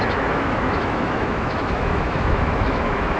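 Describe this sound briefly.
Airbus A380 jet engines on landing approach: a steady jet rumble.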